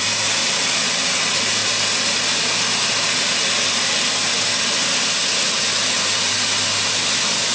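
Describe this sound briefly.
Engine of a rail maintenance machine running steadily at idle, a low hum under a constant hiss.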